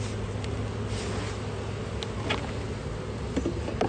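Honeybees buzzing steadily around an opened hive, with a few light clicks and one sharp knock about four seconds in.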